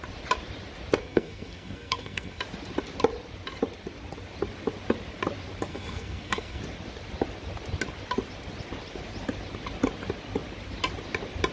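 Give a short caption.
Wooden spatula scraping and knocking against the sides and bottom of an aluminium pot, stirring a ground paste of garlic, galangal and coriander root frying in oil with a light sizzle.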